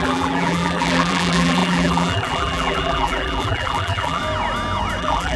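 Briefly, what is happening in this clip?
Several police car sirens sounding at once, a fast yelp over slower wails, with vehicle noise underneath.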